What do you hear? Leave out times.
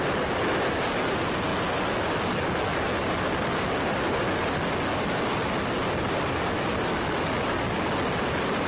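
Skydiving freefall wind rushing over the microphone: a loud, steady wind noise with no change throughout.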